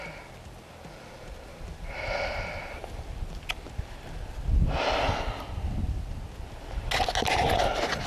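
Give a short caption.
A man breathing hard.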